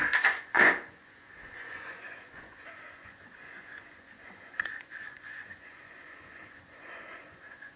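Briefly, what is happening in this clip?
Small metallic clicks and scrapes of a steel pick and a valve spring compressor as collets are worked into the spring retainer on a Triumph T120R cylinder head. Several sharper clinks are scattered through, and a faint steady high whine runs underneath.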